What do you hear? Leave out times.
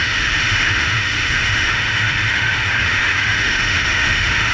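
Steady rush of air over an action camera in paraglider flight: a constant low wind rumble with a hiss on top.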